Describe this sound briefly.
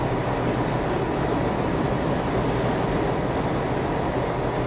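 Freight train's hopper wagons rolling past on the rails with a steady rumble and rattle of wheels and running gear.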